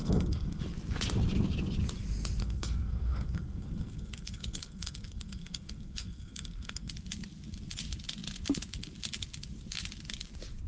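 Irregular sharp crackles and snaps, thickest in the middle stretch, over a low rumble that dies away in the first couple of seconds.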